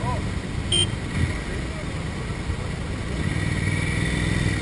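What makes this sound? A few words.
motorcycle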